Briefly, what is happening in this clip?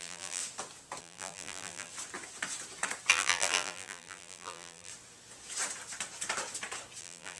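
A dog moving about and sniffing.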